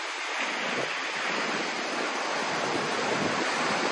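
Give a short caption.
A steady rushing noise that slowly grows louder.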